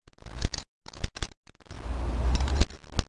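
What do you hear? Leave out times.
Balisong (butterfly knife) being flipped open and shut in the hand, its handles and blade clicking and clattering against each other in quick irregular runs.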